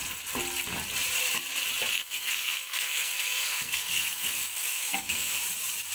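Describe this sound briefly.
Chopped onions, green chillies and tomatoes sizzling in hot oil in an aluminium pot while being stirred, the spoon knocking against the pot now and then. The sizzle eases off gradually.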